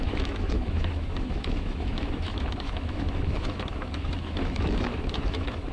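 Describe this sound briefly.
Wind buffeting the microphone in a steady low rumble, over the crackle and clatter of mountain bike tyres rolling along a dirt trail with many small sharp clicks.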